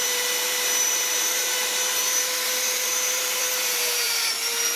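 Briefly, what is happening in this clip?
High-speed rotary carving tool with a conical burr grinding into wood: a steady high motor whine over a rasping grind.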